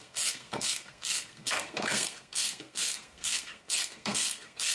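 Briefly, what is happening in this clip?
Socket ratchet backing out a freshly loosened alternator mounting bolt, its pawl clicking on each back-stroke.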